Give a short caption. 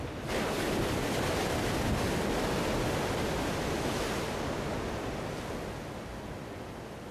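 Ocean surf.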